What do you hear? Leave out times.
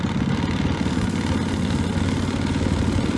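Petrol engine of a miniature railway petrol-mechanical shunter running steadily as the locomotive travels along the track, heard from on board.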